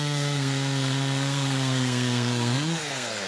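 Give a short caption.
Stihl two-stroke chainsaw revving up and down in quick blips.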